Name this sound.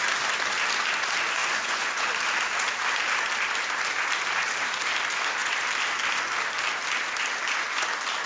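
applause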